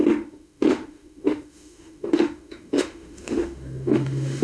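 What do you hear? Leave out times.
Close-miked crunchy chewing of a crisp treat.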